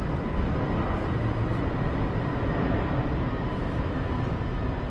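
Busy city street ambience: a steady low rumble of traffic noise.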